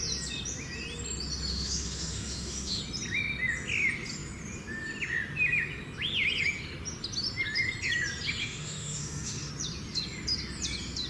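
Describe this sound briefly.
Many small birds chirping and twittering without a break: quick whistled notes and rising and falling calls over a low steady background hum.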